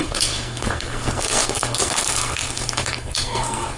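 Plastic candy wrapper being handled and crinkled, an irregular run of quick crackles.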